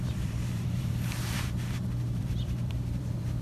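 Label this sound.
cat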